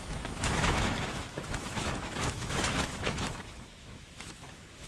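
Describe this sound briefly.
Strong wind gusts buffeting an ultralight Tarptent ProTrail shelter, the tent fabric flapping and snapping, with wind rumbling on the microphone.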